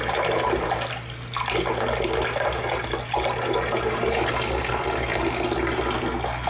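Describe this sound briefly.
Bathroom sink faucet turned on and running steadily, water pouring from the spout into the basin. The splashing shifts as a hand moves in and out of the stream.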